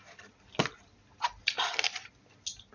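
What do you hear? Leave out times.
Chewing and mouth sounds of a person eating by hand, with scattered sharp clicks and crinkles of plastic takeout containers being handled.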